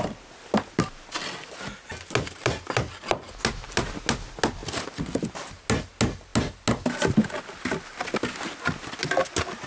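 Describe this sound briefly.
Hand saw cutting through old wooden boards in stretches of quick rasping strokes, with sharp knocks and clatter of wood between them.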